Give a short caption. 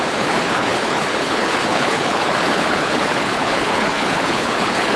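Water rushing steadily under a small concrete bridge, churning white, with the river running high on released water.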